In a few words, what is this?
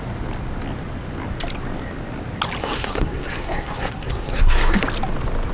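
water splash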